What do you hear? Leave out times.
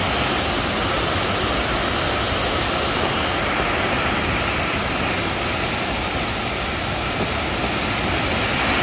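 Water pouring over a dam and cascading onto rocks: a steady rushing noise.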